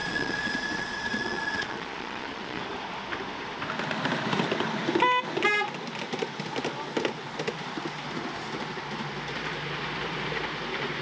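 Miniature railway train running on its track, with a continuous clatter and clicking of the wheels on the rails. A single steady whistle note sounds for about two seconds at the start. About five seconds in come two short toots at a lower pitch.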